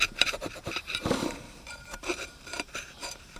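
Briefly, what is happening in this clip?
A spatula scraping and scratching at the bottom of a frying pan, working loose a pancake that is stuck to the pan.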